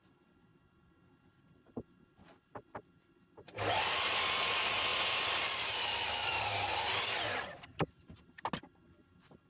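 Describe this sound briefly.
Festool Kapex sliding mitre saw cutting wooden battens to length.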